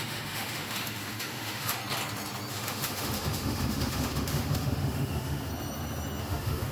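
Whirlpool front-loading washing machine drum spinning up with an unbalanced load, the motor's faint whine rising in pitch over a low hum, with a few knocks early on. About three seconds in, the low rumble grows louder and rougher as the out-of-balance spin speeds up.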